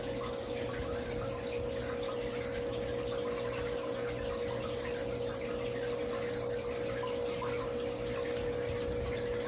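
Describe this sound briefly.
Aquarium filter running: a continuous fine trickle and splash of water, with a steady motor hum underneath.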